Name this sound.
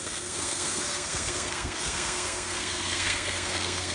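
skis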